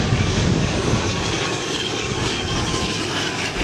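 ATR 72 twin-turboprop airliner passing low on approach, its engines and propellers giving a steady whine over a loud rushing noise. A rough, uneven rumble underneath fits strong gusty wind on the microphone.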